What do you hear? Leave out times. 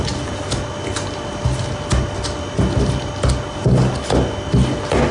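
Plastic-gloved hands patting and pressing balls of risen pide dough flat on a wooden countertop.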